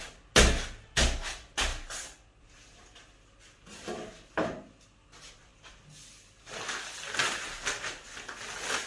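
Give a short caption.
A run of knocks and thumps.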